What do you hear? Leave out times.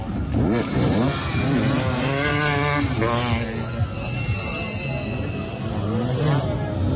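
Enduro dirt bike engines revving hard as riders race past on a gravel beach track. The engine pitch rises and falls over and over with the throttle and gear changes.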